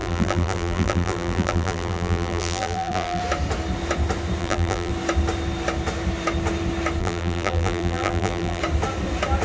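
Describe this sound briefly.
Square broach held in a CNC mill's locked spindle pecking a square hole into brass: a rapid, steady clatter of short repeated cutting strokes, each shaving about two thousandths of an inch on a diagonal before backing off, over a steady machine hum.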